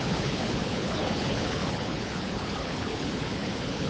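Loud, steady rushing of a waterfall, stepping down slightly about two seconds in.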